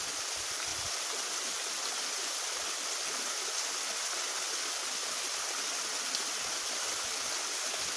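Fast-flowing water in a small ditch, rushing and splashing steadily, fed by a small cascade.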